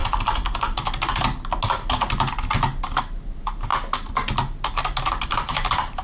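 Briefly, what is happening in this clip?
Typing on a computer keyboard: a quick, irregular run of key clicks.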